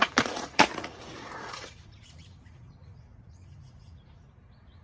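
Skateboard wheels rolling on concrete, with three sharp clacks of the board striking during a trick on a concrete ledge, the loudest about a second in. The rolling dies away about two seconds in, leaving faint bird chirps.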